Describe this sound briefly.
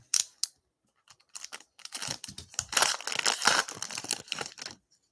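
Foil wrapper of a trading-card pack being torn open and crinkled by hand. A few short crackles come first.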